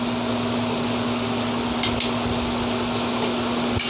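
Steady hum of a running electric appliance holding one constant low tone, with a few light clicks from handling food and dishes, the sharpest near the end.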